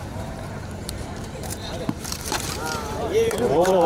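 A single sharp crack of a cricket bat hitting the ball about two seconds in, followed near the end by several people shouting and cheering in reaction to the shot.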